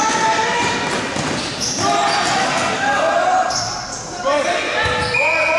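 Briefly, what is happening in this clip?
Indoor basketball game: the ball bouncing on the court with players' shouts and calls, echoing in the gymnasium hall.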